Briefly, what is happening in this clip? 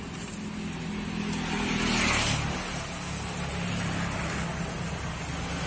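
Road traffic: a steady engine hum.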